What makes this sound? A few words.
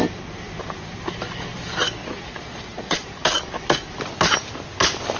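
shovel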